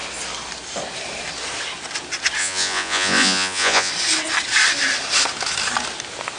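Scattered rustling and light clicks, with a few small knocks, densest in the middle few seconds, and a faint murmur of voices.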